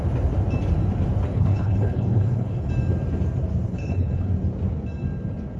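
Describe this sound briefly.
Steam locomotive (a 1907 Baldwin narrow-gauge engine) hissing steam.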